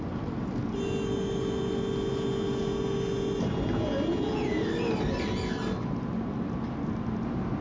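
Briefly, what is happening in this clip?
Tatra T3 tram standing at a stop with its doors open: a steady low rumble.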